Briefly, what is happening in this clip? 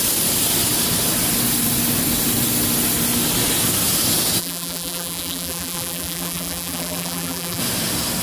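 Steady hiss and hum of plastics-processing machinery running in a large exhibition hall.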